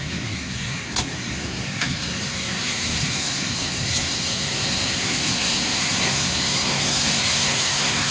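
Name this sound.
rain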